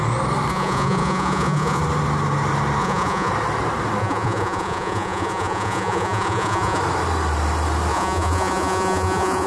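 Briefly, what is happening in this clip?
Fire engine's diesel engine and tyres growing louder as the truck approaches.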